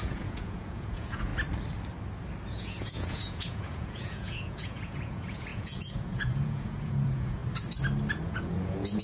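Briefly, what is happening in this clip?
Aviary finches chirping.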